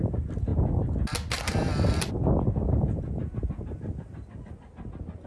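Jacobite steam train crossing the viaduct at a distance: a steady low rumble with onlookers' voices. A loud burst of noise comes about a second in and lasts about a second.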